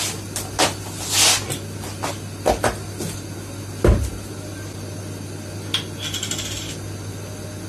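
A plastic bottle of cooking oil being picked up and handled on a kitchen counter: scattered light knocks and clicks, the loudest a single thump about three and a half seconds in, over a faint steady low hum.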